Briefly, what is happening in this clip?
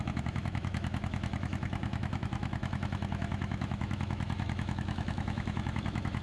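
Farmall M tractor engine running hard and steady under load, pulling a weight sled. The loud, even exhaust beat holds throughout.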